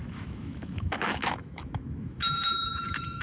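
A metal service bell (counter call bell) rung by pressing its plunger several times in quick succession, starting about two seconds in, each ding leaving a clear ringing tone that carries on. A short rustling noise comes about a second before the first ding.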